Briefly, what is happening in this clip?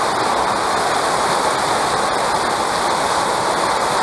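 Rushing water of a small rocky river running over riffles and rapids, a steady continuous noise.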